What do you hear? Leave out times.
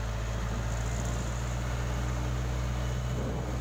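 Case backhoe loader's diesel engine running steadily while the machine drives.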